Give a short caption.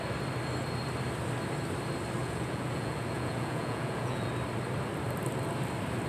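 A freight train's cars rolling past: a steady rumble of wheels on rail.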